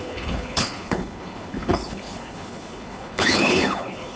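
A few plastic clicks as the lid of an electric mini chopper is fitted, then the chopper's motor runs in a short pulse about three and a half seconds in, whirring up and falling away as it grinds dal with garlic, ginger and spices. A second pulse starts at the very end.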